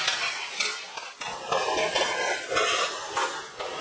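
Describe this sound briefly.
Broom sweeping snow off a roof.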